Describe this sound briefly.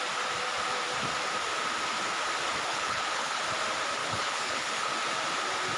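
Heavy tropical rain pouring down steadily, a dense even hiss of water with no let-up, and a thin steady tone running underneath it.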